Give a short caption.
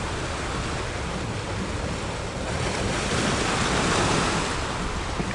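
Ocean waves washing in a steady hiss of surf.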